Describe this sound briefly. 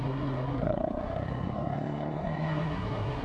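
Off-road motorcycle engine running as the bike is ridden along a dirt trail.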